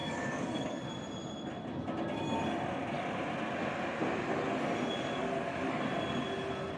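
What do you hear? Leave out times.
Freight train of covered hopper wagons passing, its wheels squealing. Several high squealing tones come and go and overlap, over the steady rumble and rattle of the rolling wagons.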